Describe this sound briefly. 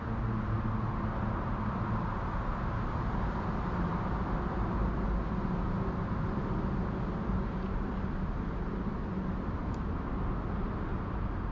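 Steady traffic noise from city roads.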